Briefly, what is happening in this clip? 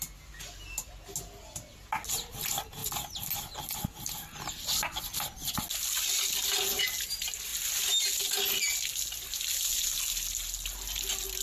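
Ginger and cumin being ground wet on a flat stone slab with a stone muller.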